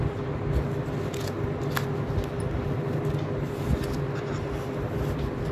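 Scattered small clicks and light scraping from a crochet hook and yarn working against a hard plastic toy bird, over a steady background hum.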